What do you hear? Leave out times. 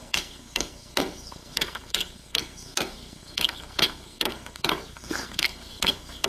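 Steel hammer driving nails through a thin wooden strip into thick wooden blocks.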